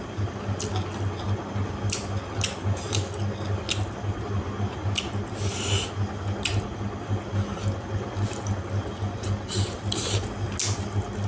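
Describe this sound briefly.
Close-up wet mouth sounds of a person eating rice and curry by hand: irregular sharp smacks and clicks of chewing and lips, over a low steady hum.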